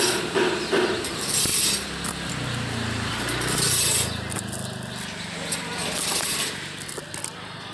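Chain-operated rolling shutter with interlocking perforated steel grille slats being raised: the slats rattle and clink against each other as they lift. The clatter is busiest over the first few seconds and thins out toward the end.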